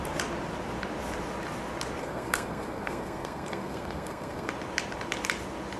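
Sheet of wrapping paper being folded by hand into accordion pleats: irregular light crackles and ticks of the paper creasing and rubbing, over a steady hiss.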